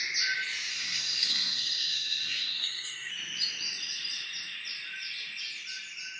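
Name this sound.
cage birds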